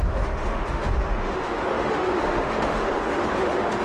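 A bird cooing over steady outdoor background noise, with a low rumble that fades away in the first second and a half.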